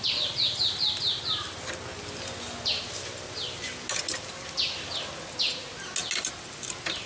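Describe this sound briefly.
Metal tongs clicking sharply against the wire grill as the roasting mice are turned.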